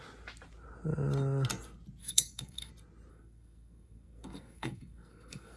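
Plastic clicks and rattles of a new wiper blade being handled and fitted onto a car's wiper arm, with one sharp click about two and a half seconds in. A short low hum from a man's voice just after the first second.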